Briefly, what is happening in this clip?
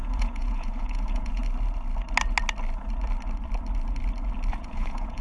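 Wind buffeting the camera microphone on a fast mountain-bike descent: a loud, steady low rumble.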